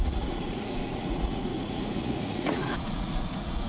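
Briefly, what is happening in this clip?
Steady outdoor noise with a low rumble that comes and goes.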